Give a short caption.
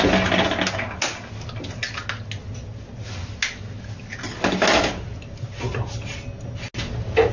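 Eggs cracked open with a knife: scattered light taps of the blade on the shells.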